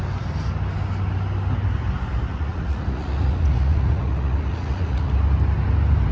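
Steady low rumble of road traffic, growing a little louder over the last few seconds.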